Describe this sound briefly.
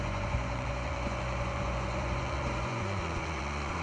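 Case IH STX500 Quadtrac's diesel engine running steadily as the tracked tractor moves slowly at low throttle.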